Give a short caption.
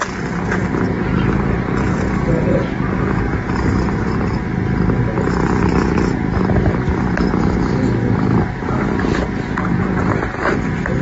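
Domestic cat purring steadily, a low continuous rumble, with a few faint clicks.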